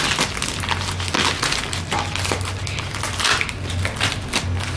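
Plastic packaging pouch crinkling as it is handled and opened, in irregular crackles, the sharpest about one and a half and three and a half seconds in.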